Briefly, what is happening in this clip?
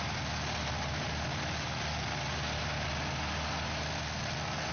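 Mini wheel skid-steer loader's engine running steadily.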